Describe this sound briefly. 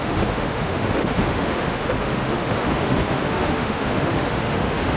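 Steady, even hiss of background noise in the recording, with no other sound standing out.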